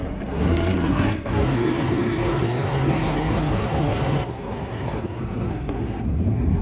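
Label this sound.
race car engine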